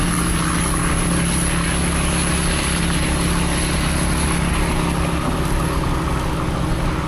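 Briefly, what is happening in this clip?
Vehicle engine running steadily under way.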